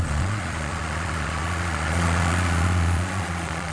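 Diesel truck engine revved from idle up to around 1,900 rpm, getting louder for about a second, then easing back down near the end.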